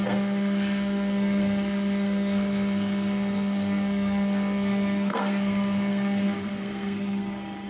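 Motor of a wood-splitting machine running with a steady hum, with two sharp knocks along the way. The hum eases off about six and a half seconds in, and a short crack of wood comes near the end.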